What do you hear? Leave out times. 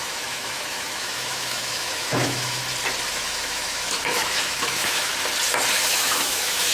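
Chicken masala frying in a metal pot with a steady sizzle.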